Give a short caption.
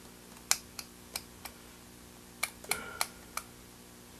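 Irregularly spaced sharp clicks, about ten of them, from the selector switches of a Sencore TC154 tube tester being worked during a check for shorts between the tube's elements, over a faint steady electrical hum.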